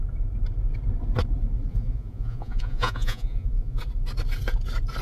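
Light clicks and scrapes from a molded-fibre takeout clamshell being handled, over a steady low rumble inside a car.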